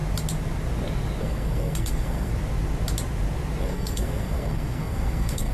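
Computer mouse button clicked four times, roughly every one and a half to two seconds. Each click is a quick double tick of press and release, over a faint steady low hum.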